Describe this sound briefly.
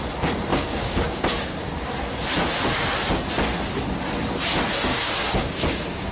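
Freight train of open-top wagons rolling past right beside the track: loud wheel rumble with sharp clacks as the wheels cross rail joints, swelling and dipping as each wagon's wheelsets go by.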